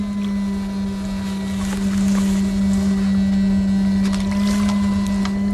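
Electrofishing inverter humming at one steady, unchanging pitch, over a low rumble.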